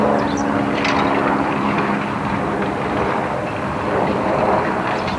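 Valtra T153 tractor's six-cylinder diesel engine running steadily under load as it pulls a four-furrow plough through the soil.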